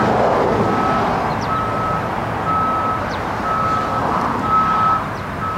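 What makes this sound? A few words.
reversing alarm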